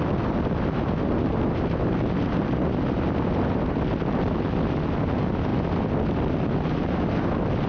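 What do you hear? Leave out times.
Wind buffeting the microphone of a camera mounted on the front bumper of a fire rescue truck driving at highway speed, mixed with tyre and road noise. It is a steady, loud rush.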